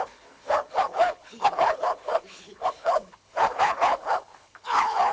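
A dog barking repeatedly in quick runs of short barks.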